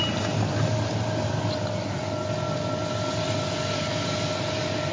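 Steady mechanical hum of automatic car-wash machinery, heard from inside a truck's cab, with a constant whine. A higher second whine joins about two seconds in, and a single click sounds at the very start.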